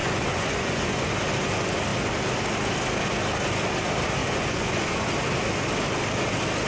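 Small combustion engine running steadily with a noisy rumble, typical of firefighters' portable pump or generator equipment at a flooded building. Near the end it cuts suddenly to a louder, more even engine drone.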